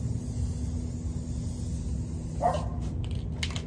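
A single short animal call like a dog's bark about two and a half seconds in, over a steady low hum, followed near the end by a quick run of short hissing spurts from a hand spray bottle of white vinegar being squirted onto a bare steel gas tank.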